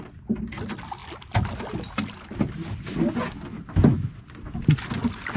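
Bull red drum splashing at the surface beside a boat, water sloshing and slapping against the hull in irregular splashes, the loudest about four and five seconds in.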